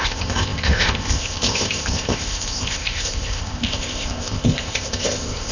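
Raw merganser and ringneck duck breast pieces, wet from a milk soak and coated in dry seasoning, being squished and turned by hand in a metal bowl: a continuous run of small, irregular wet squelches and clicks.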